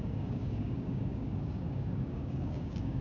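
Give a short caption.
Steady low hum of a grocery store's background machinery.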